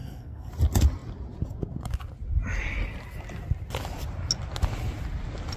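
Handling noise as an elk antler and pack are set down in grass: a few sharp knocks, the loudest about half a second in, and a brief rustle about two and a half seconds in.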